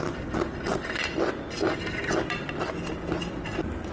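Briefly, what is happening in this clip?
Close-up chewing of a mouthful of rice and a crisp cucumber slice.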